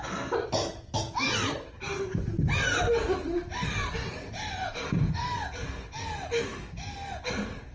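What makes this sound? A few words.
woman coughing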